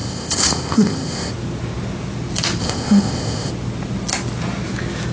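Pet nail clippers snipping a cat's front claws: three short, sharp clicks, roughly two seconds apart.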